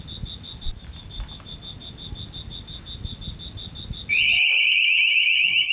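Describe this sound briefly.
A steady, evenly pulsing high insect trill.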